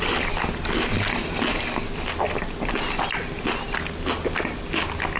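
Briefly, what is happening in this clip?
Biting into and chewing a deep-fried, battered piece of cuttlefish, the batter crunching.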